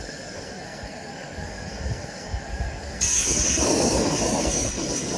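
Portable gas camping stove's burner hissing steadily under a steaming Fire-Maple kettle; the hiss comes in suddenly about two and a half seconds in, after a faint night ambience with insects.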